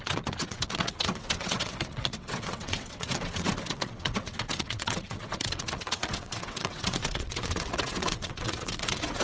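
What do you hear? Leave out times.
Pea-sized hail and rain pelting a car's roof and windshield, heard from inside the cabin: a dense, steady clatter of countless small impacts.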